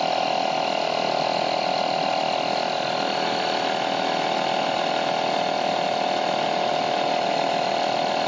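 Suaoki DC 12 V portable tire inflator's electric air compressor running steadily while pumping up a car tire, a loud continuous drone holding one steady pitch over a rattling hiss.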